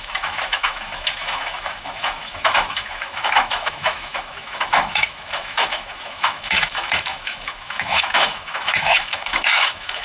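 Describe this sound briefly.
Close-up eating sounds: scattered sharp clicks of chewing and smacking.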